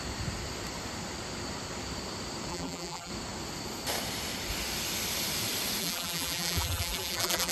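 Spirit box radio scanner sweeping through stations: a steady hiss of radio static that grows hissier about four seconds in, then turns into a fast, even chopping near the end. A couple of faint knocks come just before that.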